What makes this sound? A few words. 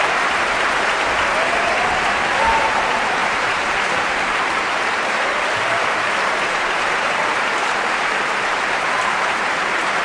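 applause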